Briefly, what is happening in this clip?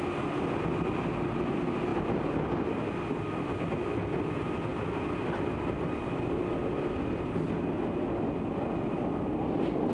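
Tokyu 8500 series electric train accelerating away, heard inside the passenger car.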